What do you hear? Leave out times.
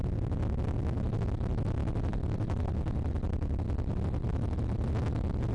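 Bell UH-1 Huey helicopter in flight, heard from inside the cockpit: loud, steady rotor and gas-turbine noise with a deep drone from the main rotor.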